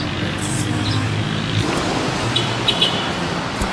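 Road traffic noise with a vehicle engine humming steadily, and a couple of short bird chirps about three quarters of the way through.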